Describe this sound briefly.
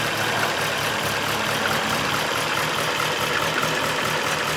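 1960 MG Twin Cam coupé's twin-overhead-cam four-cylinder engine idling steadily.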